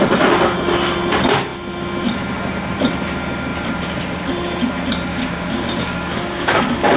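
A home-built belt-driven 3D printer at work: its stepper motors whine in short tones that change as the print head moves, over a steady hum. A few sharper clicks come through, loudest about one and a half seconds in and again near the end.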